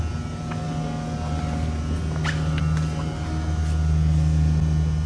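Steady low machine hum that swells and eases slightly, with a fainter steady whine above it and a few light clicks about a second and two seconds in.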